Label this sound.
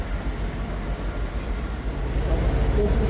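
engine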